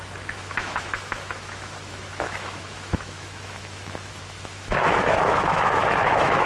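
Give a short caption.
A steady low hum with a few faint clicks.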